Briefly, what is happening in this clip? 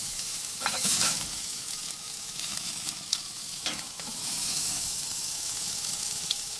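T-bone porterhouse steak sizzling hard as it sears directly over an open charcoal fire on a kamado grill, its fat rendering. A steady hiss with a few louder swells and scattered sharp pops and crackles.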